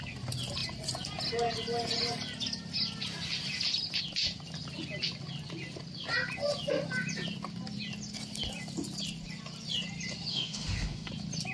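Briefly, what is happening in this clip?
Domestic pigeons pecking unhusked rice grains off concrete: an irregular run of light taps and clicks, with a brief flutter of wings and high bird chirps in the background.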